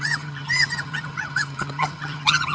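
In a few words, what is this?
dog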